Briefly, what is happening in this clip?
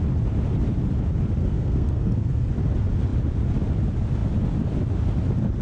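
Steady low rumble of wind buffeting the microphone together with road noise from a car driving at speed.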